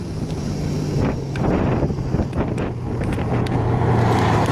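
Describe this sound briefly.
Wind gusting on the microphone.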